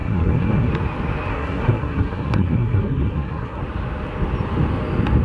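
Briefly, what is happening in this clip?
Airbus A330-200's Pratt & Whitney PW4168A turbofan engines running at taxi power as the airliner rolls past, a steady jet rumble.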